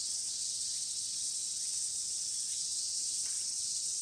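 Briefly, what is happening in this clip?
Steady, high-pitched chorus of summer cicadas.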